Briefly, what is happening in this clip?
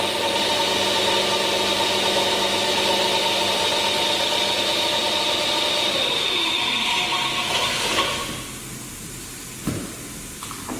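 Reverse osmosis rig's pump running loud and steady, a high whine over a lower hum.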